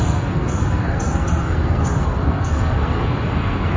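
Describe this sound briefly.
Rural dawn outdoor ambience: a steady low rumble of background noise.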